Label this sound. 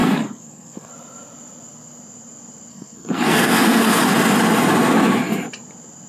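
blowing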